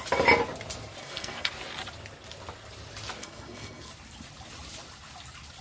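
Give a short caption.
Bundle of dry kindling sticks catching fire in a wood-fired stove.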